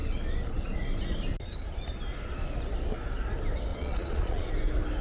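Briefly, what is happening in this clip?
Outdoor countryside ambience: many small birds chirping and calling over a steady background noise.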